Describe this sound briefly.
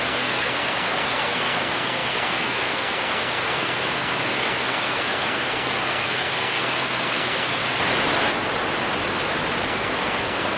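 Steady rush of slipstream wind on an onboard camera microphone of a Formula One class racing plane, with its engine's low drone underneath.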